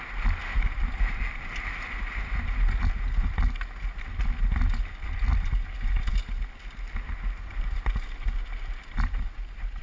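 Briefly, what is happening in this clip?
Wind rushing over a helmet-mounted camera's microphone as a downhill mountain bike descends a rough dirt trail, with frequent knocks and rattles from the bike and tyres over bumps.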